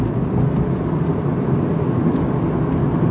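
Steady low rumble of a moving car heard from inside its cabin: engine and road noise while driving, with no sudden events.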